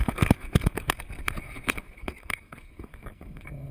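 Splashing footfalls of a miniature schnauzer running through shallow water on wet sand, heard very close from a camera strapped to the dog, as a fast irregular run of knocks and splashes that thins out and quietens after the first second. Near the end a person's voice starts, holding one low note.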